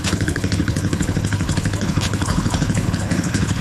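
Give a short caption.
Honda Wave 125's single-cylinder four-stroke engine idling through an H2 aftermarket stainless exhaust.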